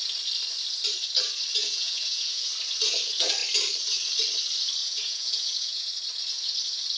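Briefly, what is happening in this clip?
Sliced onions and tomatoes sizzling steadily in hot oil in a steel wok, with a metal spatula scraping and stirring the pan a few times.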